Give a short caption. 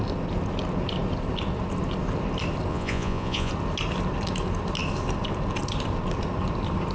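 Close-miked crunching and chewing of crispy breaded fried shrimp: many sharp, irregular crunches over a steady low background hum.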